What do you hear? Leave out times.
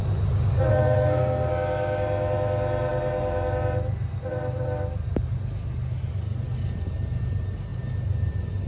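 Freight train's diesel locomotives sounding a multi-note air horn: a long blast, a short one, another long and a short.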